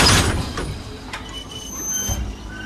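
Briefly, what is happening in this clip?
Fukui Railway Nanetsu Line train running on the rails close by, growing louder to a peak with a high squeal from the wheels.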